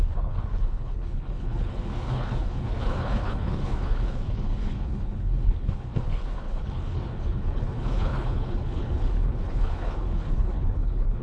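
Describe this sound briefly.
A road vehicle driving along: steady low engine and road rumble, with a faint hum and slight rises and falls as it moves through traffic.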